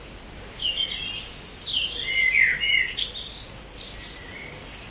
Dawn Chorus recorded in Wicklow, Ireland.